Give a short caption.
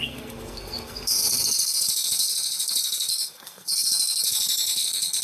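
Small songbirds singing.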